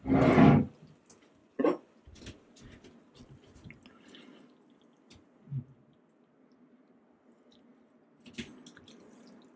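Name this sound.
tongs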